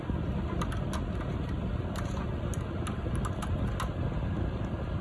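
Small plastic clicks and taps as a USB tester and USB-C adapter are handled and pushed into a USB charging port, the loudest about three and a half seconds in. A steady low rumble runs underneath.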